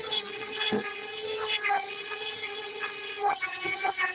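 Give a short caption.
Small handheld electric rotary tool with a wire brush attachment running at high speed against rusted steel parts of a vintage greens cutter, stripping the rust.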